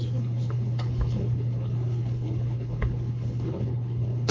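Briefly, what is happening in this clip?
A steady low hum with three sharp knocks.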